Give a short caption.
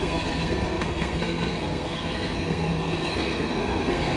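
Freight hopper cars of a long unit train rolling past close by: a steady rumble of steel wheels on rail, with runs of rapid clicking as wheels cross rail joints.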